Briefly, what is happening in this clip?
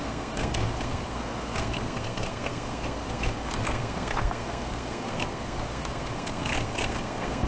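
Typing on a computer keyboard: irregular runs of keystrokes with short pauses between them, over a low steady hum.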